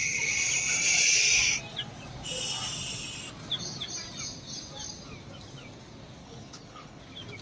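Chickens in a yard: a loud, shrill call lasting about two seconds and a shorter one soon after, then faint short high peeps and chirps scattered throughout.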